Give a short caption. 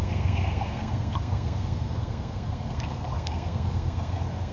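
A fishing kayak being paddled: water moving along the hull and the paddle blades dipping, under a steady low rumble, with a few faint scattered clicks.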